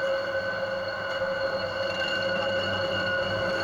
Kottbusser Tor, Kreuzberg, Berlin - railing, metal structures, contact
waves of sound heard through contact mics attached to metal structures at Kottbusser Tor, berlin, a vibrating place anyway
(Sony PCM D50, DIY contact mics)
11 June 2016, ~17:00